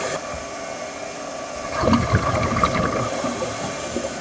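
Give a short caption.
Scuba diver breathing through a regulator, heard underwater.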